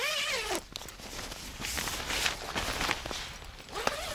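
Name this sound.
zipper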